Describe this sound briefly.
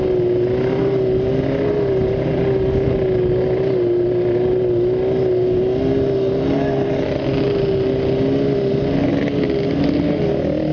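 ATV quad engine running at a steady cruising speed, its pitch wavering gently up and down with small throttle changes.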